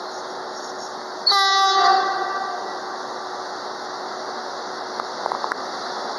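Electric locomotive's horn: one short blast about one and a half seconds in, fading off over the next second. The noise of the approaching train then grows louder toward the end, with a few small clicks near the end.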